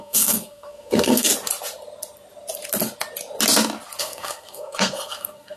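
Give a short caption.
Irregular sharp clicks, snips and short tearing noises of hands-on bench work on a battery pack, over a faint steady hum.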